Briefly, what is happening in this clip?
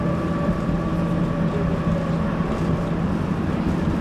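Moving tram heard from inside the car: a steady rumble of wheels running on the rails, with a faint steady hum over it.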